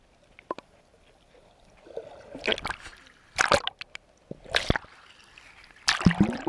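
Sea water splashing around a camera at the surface as it goes under and comes back up: four short splashes about a second apart, the last one the loudest.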